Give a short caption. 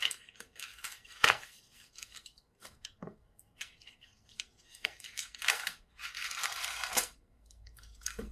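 Gloved hands handling and opening a small cardboard box of plasticine.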